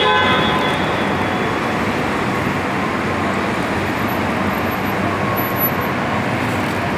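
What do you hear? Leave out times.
Steady outdoor street ambience with traffic noise.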